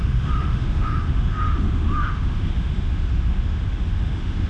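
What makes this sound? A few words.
crow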